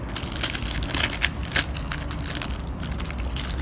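Plastic wrapper of an Adrenalyn XL football trading-card pack crinkling and tearing as it is opened by hand, a dense run of irregular sharp crackles.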